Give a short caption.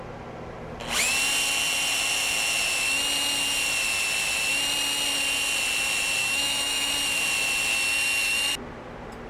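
A few light knocks of tools being handled.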